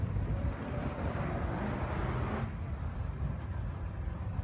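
A loud rushing hiss builds for about two and a half seconds and then cuts off suddenly, over a steady low rumble.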